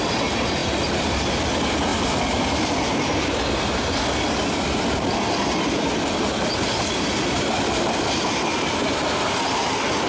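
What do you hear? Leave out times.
Freight train tank cars rolling past close by: a steady rumble of steel wheels on rail, with the clack of wheels over rail joints.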